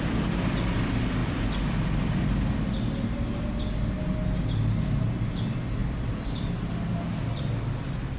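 A short high chirp repeating about once a second, over a steady low background rumble and hiss.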